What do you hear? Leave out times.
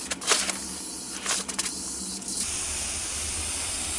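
Aerosol can of spray lacquer hissing in repeated bursts over a steady low hum, broken by many short clicks. A few abrupt cuts follow.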